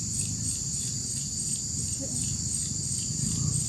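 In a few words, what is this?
insects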